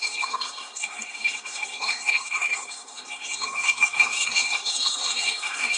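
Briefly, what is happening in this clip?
Big Monarch engine lathe turning a trommel trunnion wheel while a CNMG indexable insert takes a light truing cut: a steady machine whine with an irregular scratchy crackle of the cut running through it.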